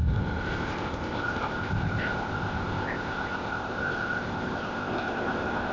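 Melbourne tram rolling in along street track, giving a steady high-pitched whine or squeal from the wheels and rails over a background of traffic hiss. Gusts of wind rumble on the microphone at the start.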